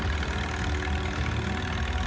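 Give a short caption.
Vintage tractor engine running steadily under load as it drags a weight-transfer pulling sled, with a strong low rumble.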